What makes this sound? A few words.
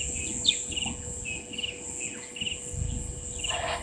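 birds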